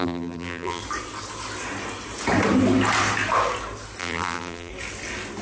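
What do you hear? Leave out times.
Water splashing and sloshing in a small plastic baby bathtub as a monkey is bathed with a handheld shower.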